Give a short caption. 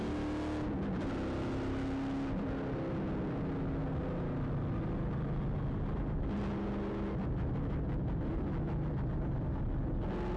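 V8 supercar engine heard from inside the cockpit at race pace, loud throughout. Its note climbs under acceleration and drops back sharply again and again as the driver changes gear and lifts for corners, over a constant rush of road and wind noise.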